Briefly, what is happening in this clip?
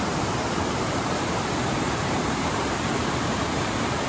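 White water of a fast Alpine river rushing over boulders in a narrow rock gorge.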